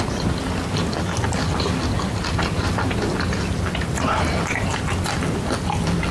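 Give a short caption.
Close-up eating sounds of a person chewing a handful of rice with fried fish and chili sambal: irregular wet clicks and lip smacks scattered throughout.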